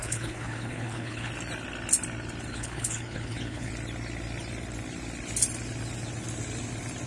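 A steady, low engine hum with a few brief faint clicks.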